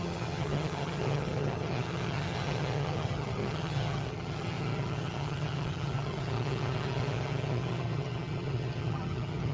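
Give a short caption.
Toyota pickup truck's engine pulling hard under load through a deep mud bog. Its engine speed steps up and down throughout.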